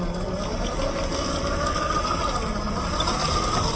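Traxxas TRX-4 RC scale crawler's electric motor and geared transmission whining, the pitch drifting up and down with the throttle.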